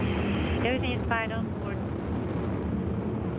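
Soyuz-FG rocket climbing after liftoff, its engines making a steady, even noise. Brief fragments of a voice come over it about half a second in.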